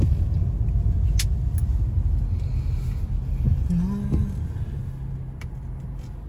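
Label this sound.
car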